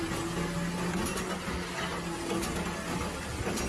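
Automated side-loading garbage truck with a Pac-Tech body, engine and hydraulics running as its mechanical arm lifts and tips a wheeled trash cart over the hopper. There are sharp mechanical clanks about a second in and again near the end.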